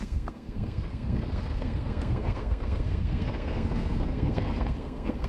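Wind buffeting the microphone as a mountain bike descends fast on a dirt trail, with scattered clicks and rattles from the bike and its tyres over the ground.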